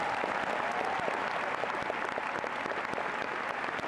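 Large crowd applauding, dense and steady clapping, with a few whoops in the first second.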